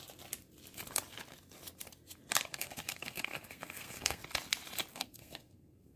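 Small plastic zip-lock bags crinkling and rustling as they are handled, a run of irregular crackles.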